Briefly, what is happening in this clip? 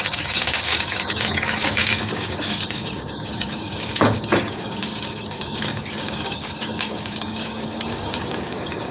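Food frying in a hot pan: oil sizzling and crackling steadily.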